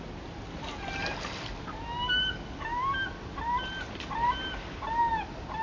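Geese honking in a quick series of about ten short rising-and-falling calls, starting about one and a half seconds in, over the steady low rush of river water.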